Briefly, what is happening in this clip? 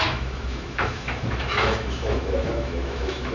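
Irregular wooden knocks, taps and clatter from the rails and canopy poles of a wooden folding field bed being handled and fitted into the frame during assembly.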